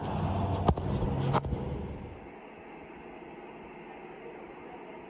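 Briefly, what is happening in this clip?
Outdoor street noise.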